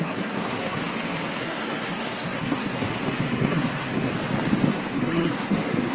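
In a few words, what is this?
waterfall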